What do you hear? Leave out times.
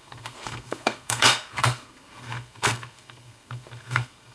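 Plastic snap-fit clips of an Asus F550Z laptop's keyboard top case clicking loose as a plastic pry tool is worked around its edge: a string of sharp, irregular clicks.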